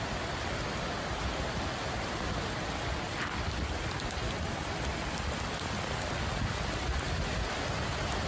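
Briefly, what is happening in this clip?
Heavy tropical-storm rain pouring down, with wind buffeting the microphone as a low rumble.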